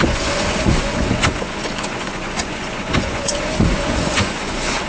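Heavy rain on a car, heard from inside the cabin: a steady patter with irregular sharp clicks and several heavier thumps of drops hitting the roof and windshield.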